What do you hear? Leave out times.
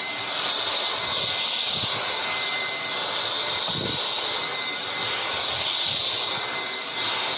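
Stick vacuum cleaner running with a steady high whine as its floor head is pushed back and forth over carpet.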